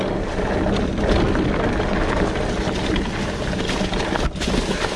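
Ride noise from a fat-tire electric mountain bike on a leaf-covered dirt trail: a steady rush of wind and tyre noise, with a brief break about four and a half seconds in.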